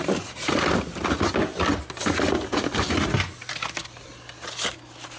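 Hot Wheels blister-pack cards being handled and shuffled: a dense run of plastic and cardboard crinkling and clacking for about four seconds, then quieter, sparser rustling near the end.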